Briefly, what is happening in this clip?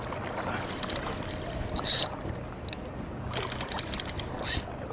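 Daiwa Saltist spinning reel being cranked against a freshly hooked fish, with a few short sharp ticks and a steady low hum underneath.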